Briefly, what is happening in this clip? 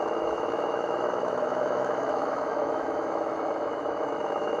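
A motor running steadily, its pitch drifting up and down.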